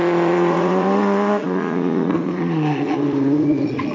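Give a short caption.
Renault Clio Sport rally car's four-cylinder engine pulling hard through a corner.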